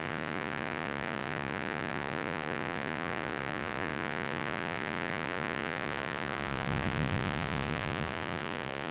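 Steady rushing noise of wind and surf on the beach, with a louder low rumble about seven seconds in that lasts just over a second.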